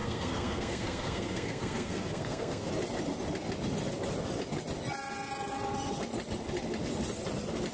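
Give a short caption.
Argo Parahyangan Tambahan passenger train, hauled by a diesel locomotive, passing through the station without stopping.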